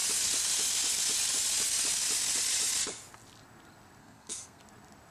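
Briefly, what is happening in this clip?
Intelagard Macaw Backpack compressed-air foam unit discharging pepper-spray foam through its fan nozzle.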